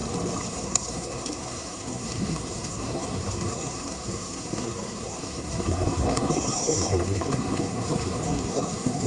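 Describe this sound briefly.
Scuba diver breathing through a regulator underwater.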